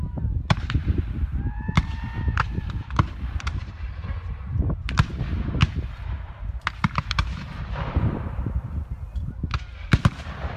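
Scattered black-powder musket shots, blank charges fired by Civil War reenactor infantry lines: sharp single cracks at irregular intervals, with a quick run of several shots a little past the middle.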